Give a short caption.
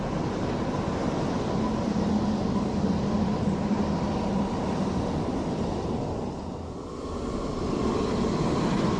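MTR West Rail Line SP1900 electric train running past at speed: a dense rumble of wheels on rail with a steady high whine.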